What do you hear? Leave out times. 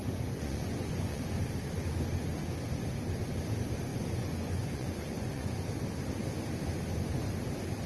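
Fast, high river current rushing and churning over rocks in whitewater, a steady rush with wind noise on the microphone.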